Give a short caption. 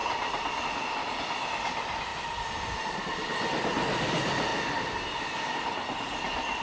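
Long container freight train passing at speed.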